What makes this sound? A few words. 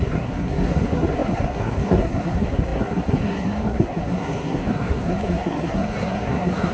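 boat engine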